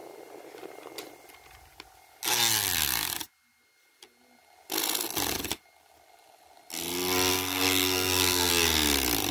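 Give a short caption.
Sheet of paper fed into the spinning plastic blades of a small desk fan: loud bursts of paper flapping and tearing, seven or so times, over the fan's quieter motor hum.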